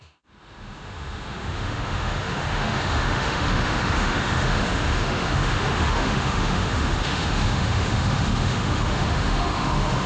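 Steady outdoor rumbling noise with no distinct events, fading in over the first couple of seconds after a brief near-silent gap.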